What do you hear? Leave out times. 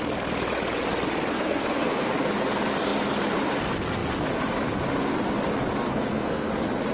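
Airbus AS350 (H125) single-engine helicopter running close by, its rotor and turbine making a continuous din.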